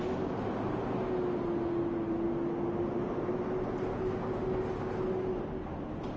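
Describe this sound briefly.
A car driving on city streets: steady road and engine noise.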